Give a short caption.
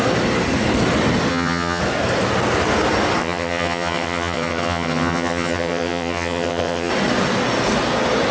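Dyson Ball upright vacuum cleaner running steadily while vacuuming.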